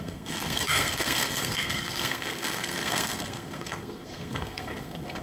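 Table sounds of a meal: a sharp clink of cutlery on a plate about a second in, then a couple of seconds of rustling and eating noise that fades away.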